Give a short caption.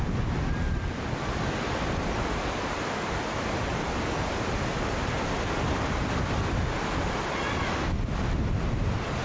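Mediterranean surf breaking along a sandy shore, a continuous wash of waves with wind buffeting the microphone.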